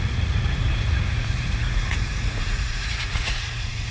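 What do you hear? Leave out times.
Speedboat running at speed: a steady low engine drone under rushing water and wind on the microphone, with a few sharp taps.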